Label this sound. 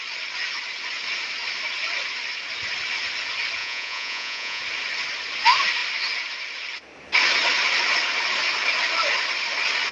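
rain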